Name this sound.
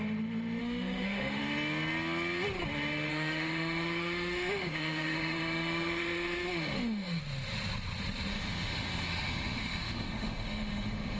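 motorcycle engine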